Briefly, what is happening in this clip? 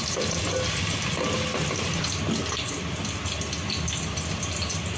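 Sliced onions frying in oil in a pot: a steady sizzle, with a wooden spatula knocking and scraping against the pot several times as they are stirred.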